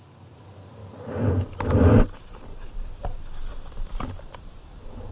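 Muffled water movement against an underwater camera housing: a low rumbling swell of noise that comes in about a second in, loudest soon after, with a few sharp clicks and knocks.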